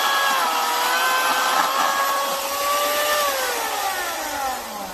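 Homelite 12-amp corded electric chainsaw cutting through a log, its motor giving a steady whine that dips slightly in pitch as the chain takes the load. About three and a half seconds in the trigger is released and the motor winds down with a steadily falling pitch.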